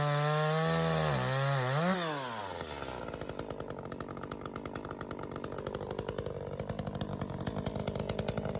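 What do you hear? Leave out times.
Gas chainsaw running at full throttle and cutting through a log, its engine pitch dipping and climbing back a few times as the chain bites and frees in the cut.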